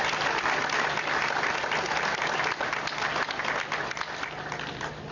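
Audience applauding for a graduate, a dense spread of many hands clapping that thins out a little toward the end.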